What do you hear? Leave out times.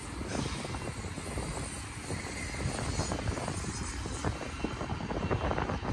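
BNSF double-stack intermodal container train rolling by on the far main track: a steady rumble.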